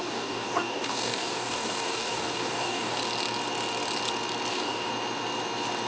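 Dragonfly wings buzzing and rattling against a porch lamp for about four seconds, after a short chirp about half a second in, over a steady hum and hiss.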